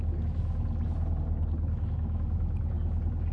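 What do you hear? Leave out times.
Boat engine idling, a steady low drone that holds even throughout.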